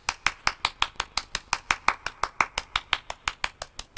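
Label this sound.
applause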